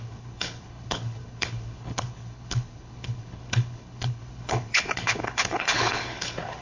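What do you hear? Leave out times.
Irregular clicking and tapping of typing on a laptop keyboard.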